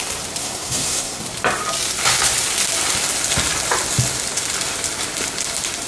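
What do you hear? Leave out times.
Food sizzling in a frying pan, with scattered clicks and a few louder knocks of utensils against the pan.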